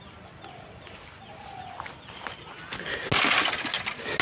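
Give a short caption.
Machete chopping bamboo.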